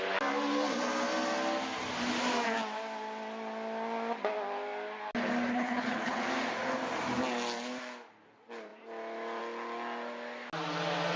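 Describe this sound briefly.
Hillclimb race cars accelerating hard uphill past the spectators, first a Mitsubishi Lancer Evo X.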